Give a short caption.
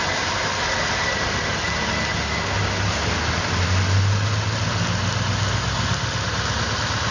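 Heavy trucks driving past one after another, their diesel engines running with a pitch that rises and falls as each goes by, over a constant hiss of tyres on a wet road.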